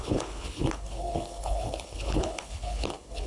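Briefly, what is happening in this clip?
Close-miked chewing of a mouthful of uncooked rice.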